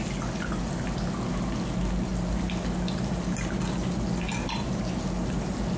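Thin stream of water trickling and dripping from a tilted saucepan of washed rice through a small mesh tea strainer into a mug: the rinse water being drained off the rice. A steady low hum runs underneath.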